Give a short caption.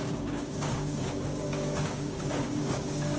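Insulation blowing machine running steadily: its blower gives a constant hum over rushing air, with a light rattle as loose-fill insulation flakes are blown through the hose.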